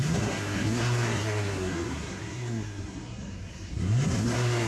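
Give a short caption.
Honda Ridgeline's 3.5-litre direct-injected V6, heard at the tailpipe, idling and revved in about five quick blips that each rise in pitch and fall back to idle.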